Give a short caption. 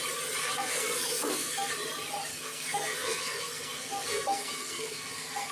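Sliced tomatoes sizzling in hot oil with fried onions in an aluminium pressure cooker.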